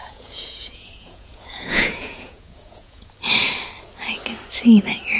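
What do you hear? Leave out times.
Close-miked female whispering for an ear-brushing ASMR session.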